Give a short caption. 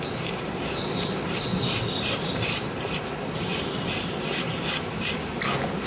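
Birds singing faintly.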